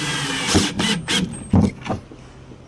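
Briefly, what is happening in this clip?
Ryobi cordless drill driving screws into a wooden board.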